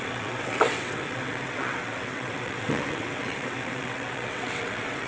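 Steady low background noise with a short knock about half a second in and a fainter one about two and a half seconds in.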